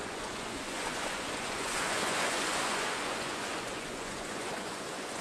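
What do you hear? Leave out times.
Small waves washing up on a rocky beach.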